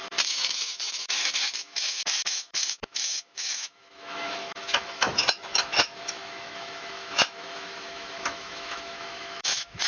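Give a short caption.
MIG welder arc crackling in a series of short welds and tacks, stopping and starting, over the steady hum of the welding machine.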